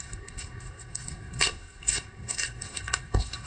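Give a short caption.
Plastic shrink-wrap being cut and torn off an art crayon with a knife. Scattered crinkles and scrapes.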